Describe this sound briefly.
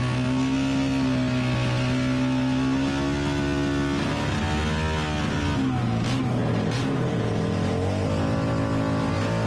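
Tuned racing motorcycle engines running.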